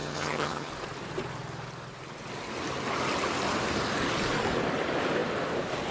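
Sea surf washing in, with wind on the microphone; the wash swells louder about three seconds in.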